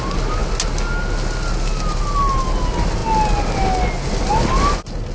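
A siren wailing slowly, its pitch rising and then falling over several seconds, over a steady rush of noise. It cuts off suddenly about four and a half seconds in.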